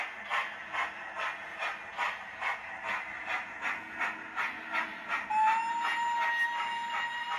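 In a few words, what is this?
model steam locomotive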